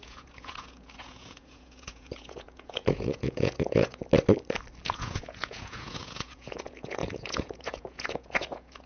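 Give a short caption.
A French bulldog snuffling and sniffing right at a small microphone.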